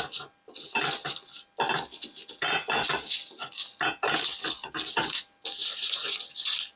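Irregular bursts of kitchen handling noise, clattering and scraping of pans and utensils, coming and going every second or so.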